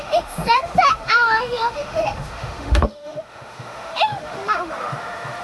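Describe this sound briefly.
A young girl's high voice chattering.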